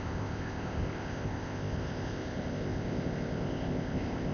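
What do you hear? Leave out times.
Surf of the Cantabrian Sea breaking on a sandy beach.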